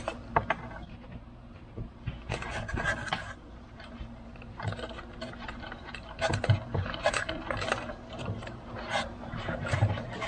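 Light handling noises: scattered clicks and short scrapes of fingers and a thin wire being pushed through a rubber grommet hole.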